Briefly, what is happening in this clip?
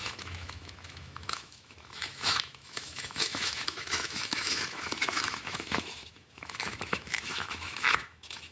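Plastic packaging crinkling and rustling by hand as a clear plastic bag and a red plastic courier mailer are handled and picked open, in irregular bursts throughout.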